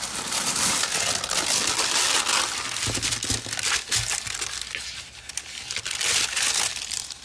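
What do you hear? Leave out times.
A large sheet of wax paper crinkling as it is laid out and smoothed flat by hand.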